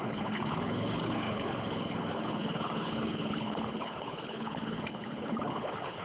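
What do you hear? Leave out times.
Water lapping and splashing against a paddle board close to the microphone, with small clicks throughout.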